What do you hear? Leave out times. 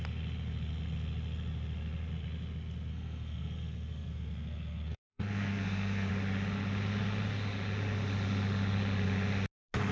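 Fendt 930 Vario tractor's six-cylinder diesel engine running steadily under heavy load while pulling an eight-furrow plough through wet ground.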